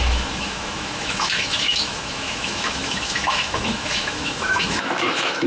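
Lemon halves squeezed by hand over a bucket of nettle-beer liquid, the juice dripping and trickling into it, with a soft thump just after the start.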